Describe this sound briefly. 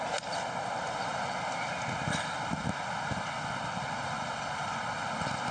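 A golf ball struck with a wedge or short iron off the fairway.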